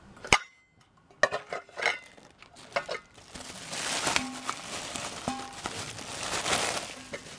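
Stainless steel mixing bowls being nested into one another: a sharp metal clink about half a second in, then a few lighter clinks with brief ringing. After that comes a few seconds of rustling noise.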